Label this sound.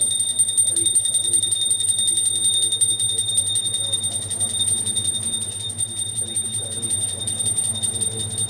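hand bell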